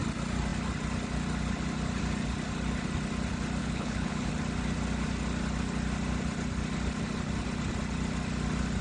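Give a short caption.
John Deere 425 lawn tractor's 20 HP liquid-cooled OHV V-twin engine running steadily.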